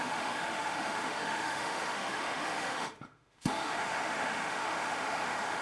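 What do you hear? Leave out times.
Handheld MAP-gas torch burning steadily with a loud, even hiss as its flame heats a steel steering-rack sleeve so it expands for fitting a chilled bushing.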